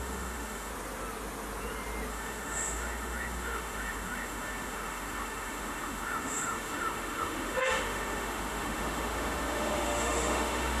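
Outdoor background: a steady low rumble with faint, short high chirps, broken about eight seconds in by a single brief, sharp toot.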